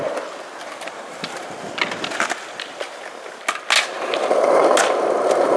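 Skateboard at a concrete skatepark: wheels and board clacking, then a sharp pop and a landing crack as it goes up onto a concrete ledge. It then scrapes along the ledge with a rough rasp for the last two seconds.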